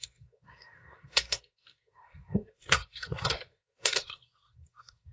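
A few scattered keystrokes on a computer keyboard, faint and irregular, as a terminal command is confirmed and a sudo password is typed.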